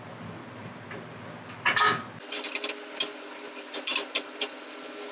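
Steel 5/8 wrench clicking and clinking against the nuts of a U-bolt clamp as it is tightened down, a run of quick irregular clicks beginning about one and a half seconds in. The clamp is being cinched very tight to take the play out of the tire carrier's lower section in the hitch receiver.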